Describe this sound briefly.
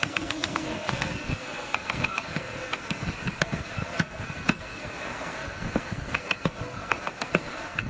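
Wooden mallet knocking on a chisel, chopping slots into a wooden board: many irregular sharp knocks.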